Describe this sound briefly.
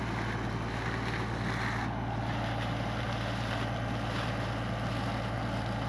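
A drilling rig's engine running with a steady low drone, over the hiss and splash of water gushing up out of a newly drilled borehole.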